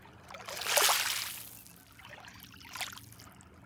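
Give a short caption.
Small waves lapping and washing over pebbles at the water's edge.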